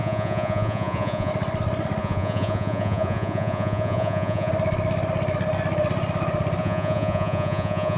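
Small boat engine running steadily under way, a fast even putter with a held droning tone above it; it cuts off abruptly near the end.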